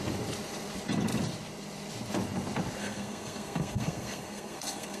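African elephants breaking branches in the bush: a loud crack of wood with a dull thud about a second in, then several smaller snaps and knocks.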